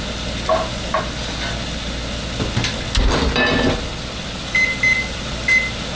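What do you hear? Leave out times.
Chicken pot pie filling sizzling steadily in a pot on a gas stove, with scattered knocks and clatters of pans and utensils.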